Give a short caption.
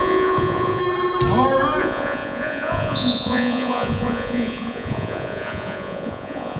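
A basketball being dribbled and bounced on an indoor court, with players' voices calling out on and off throughout, in a large sports hall.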